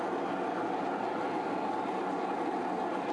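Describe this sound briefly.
G scale model trains running on the layout: a steady rumble of wheels rolling on track.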